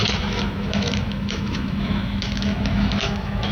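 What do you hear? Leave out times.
Plastic shrink wrap being picked at and peeled off a cardboard phone box: faint, irregular crinkling and scratching with small clicks, over a faint steady hum.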